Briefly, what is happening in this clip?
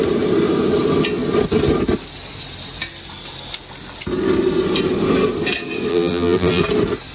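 Jet-type gas burner roaring under frying food, with the clink and scrape of a metal spatula.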